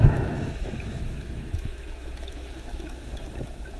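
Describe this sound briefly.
Water gurgling, heard underwater, with scattered sharp clicks and knocks.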